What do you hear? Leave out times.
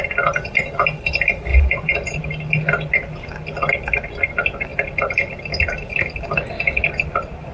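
Pour-over coffee draining through a paper filter.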